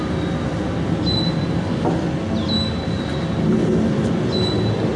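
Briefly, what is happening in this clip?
Boeing 737 twin-jet airliner climbing out overhead after takeoff, its engines giving a steady low rumble.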